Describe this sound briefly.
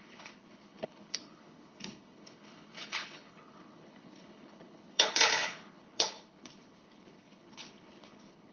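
A metal spoon scraping and scooping watermelon flesh out of the rind, with irregular scrapes and clicks.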